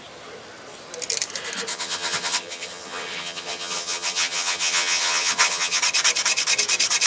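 Fine sandpaper wetted with WD-40 rubbed by hand in quick back-and-forth strokes over an engine cylinder block deck, starting about a second in and settling into a steady rhythm. It is scrubbing off rubber residue left by the old head gasket.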